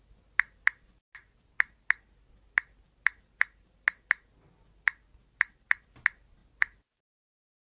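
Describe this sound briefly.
Smartphone on-screen keyboard key-press clicks as a message is typed.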